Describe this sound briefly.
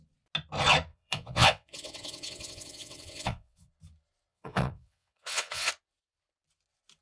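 Hand file rasping across the steel of an antique hatchet head in separate, uneven strokes.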